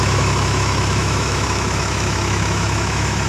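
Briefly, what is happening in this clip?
A 50 hp two-wheel-drive tractor's diesel engine running steadily under load as it pulls a rotary tiller through a flooded field.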